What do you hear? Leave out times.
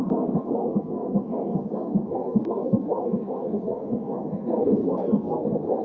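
Fetal heartbeat picked up by an Angelsounds handheld fetal doppler on a pregnant belly, played through a portable speaker: a fast, steady train of whooshing pulses.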